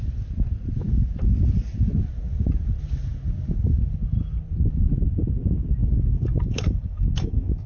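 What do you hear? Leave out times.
Scattered sharp clicks and taps of hands working the tiller handle and its throttle cable fittings.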